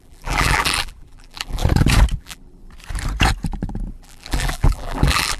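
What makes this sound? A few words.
log scraping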